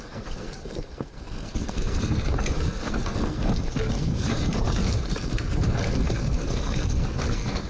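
Electric mountain bike riding over rough trail: a steady rumble of tyres and wind with frequent knocks and rattles from the bike, getting louder about one to two seconds in.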